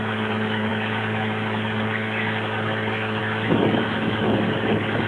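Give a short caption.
Boat engine running at a steady speed, an even low drone.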